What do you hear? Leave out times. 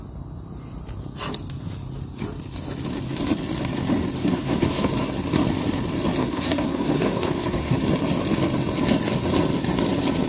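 Thick ribeye steak sizzling under the glowing top burner of an Otto Wilde overfired grill, searing its crust, with scattered crackles of spitting fat.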